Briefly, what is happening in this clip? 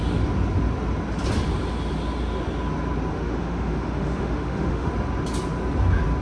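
Tokyu 5050-series commuter car standing at a platform with its equipment humming steadily.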